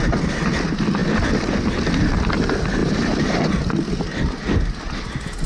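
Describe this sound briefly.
Hardtail mountain bike riding over a rough dirt trail: tyres crunching and the frame and drivetrain rattling with frequent small knocks, and wind buffeting the microphone.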